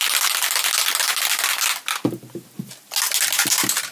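Small Distress Oxide Spray bottle being shaken hard by hand, its contents rattling in a fast run of clicks. The shaking goes in two bouts with a short pause between, and a single knock comes near the end.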